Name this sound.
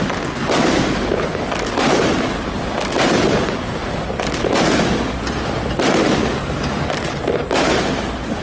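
fireworks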